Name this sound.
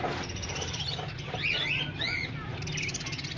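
budgerigar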